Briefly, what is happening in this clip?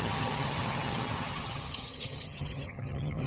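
Car driving on a wet road, heard from inside: a steady hiss of tyres and water.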